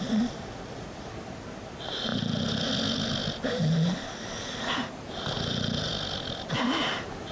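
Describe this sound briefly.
A sleeping dog snoring.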